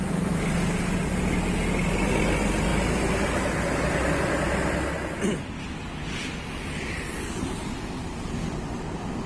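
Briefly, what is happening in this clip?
Heavy diesel trucks and motorbikes passing close by on a road: engines running and tyres on the tarmac.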